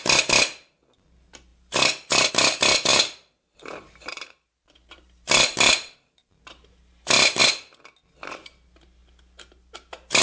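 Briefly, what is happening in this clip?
Pneumatic air hammer with a snub-nose bit driving wheel studs back down into a Ford F-150 front brake rotor and hub assembly.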